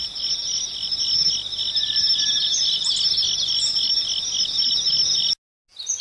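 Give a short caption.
Birds chirping and insects trilling, with several abrupt breaks. After the first break comes a fast, pulsing high trill.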